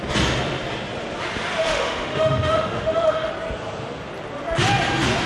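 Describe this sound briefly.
Ice rink ambience during a stoppage in hockey play: voices echo in the arena.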